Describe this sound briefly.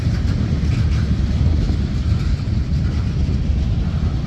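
Norfolk Southern manifest freight train rolling past close by: tank and covered hopper cars' wheels clattering over the rails in a steady low rumble.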